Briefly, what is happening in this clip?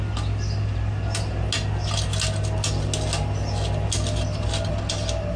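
Irregular light metallic clicks and clinks from hands working the bolts and metal license plate bracket on a motorcycle's tail tidy, over a steady low hum.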